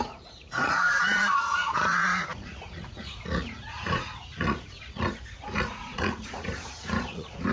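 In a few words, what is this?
pig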